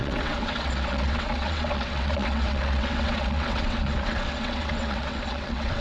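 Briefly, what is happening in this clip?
Mountain bike climbing a gravel dirt road: tyres rolling and crunching over small stones, with wind rumbling on the body-mounted camera's microphone.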